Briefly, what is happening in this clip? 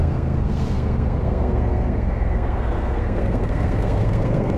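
Adventure motorcycle engine under way, its revs rising and falling with throttle and gear changes.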